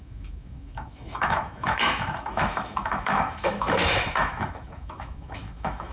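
Dogs nosing and pawing at plastic puzzle-feeder toys on a hardwood floor: a string of irregular short knocks and scrapes as the plastic lids and pieces are pushed about. The sharpest knock comes about three and a half seconds in, and the sounds thin out toward the end.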